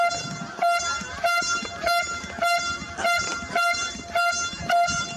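Canada geese honking in a rapid, steady series, about three short nasal honks a second.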